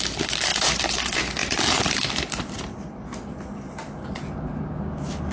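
Trading-card booster pack wrapper being torn open and crinkled by hand, a dense crackling rip for about the first two and a half seconds. After that it goes quiet, with a few faint clicks as the cards are handled.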